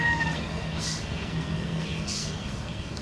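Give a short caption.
A rooster crowing.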